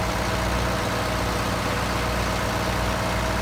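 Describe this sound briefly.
Steady drone of the fishing boat's diesel engine running at constant speed, heard inside the engine room, with a steady whine over the low rumble.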